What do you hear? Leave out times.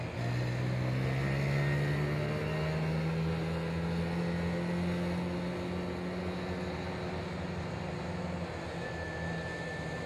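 Youth racing ATV engines running at speed, their pitch repeatedly climbing and dropping as the riders accelerate and back off.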